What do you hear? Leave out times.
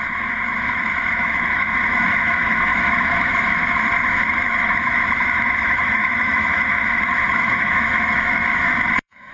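A Case IH 8120 combine running loud as it passes close by on a gravel road, with a strong low hum.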